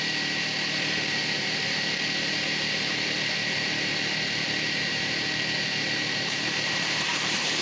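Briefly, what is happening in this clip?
Heavy machinery running steadily with a high whine while a wrecking ball demolishes a brick building, with a few short crashes of masonry breaking.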